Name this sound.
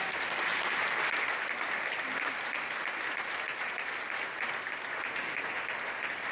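applause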